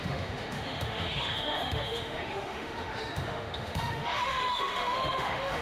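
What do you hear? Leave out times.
Indoor volleyball being played in a big echoing hall: the ball is struck again and again with sharp slaps, over a steady din of players' and spectators' voices from the surrounding courts.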